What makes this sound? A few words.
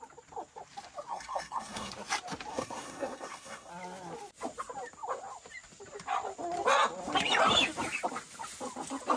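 chicken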